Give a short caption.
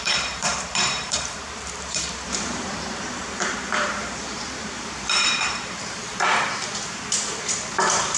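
Plastic spoon knocking against a ceramic bowl while stirring and scooping rice.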